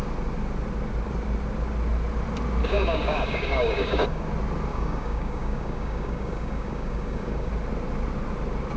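Low, steady rumble of a car idling in stationary traffic, heard from inside the cabin, with a brief stretch of a voice about two and a half seconds in.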